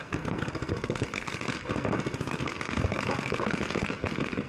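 Paintball markers firing rapidly, many shots overlapping in fast strings of cracks.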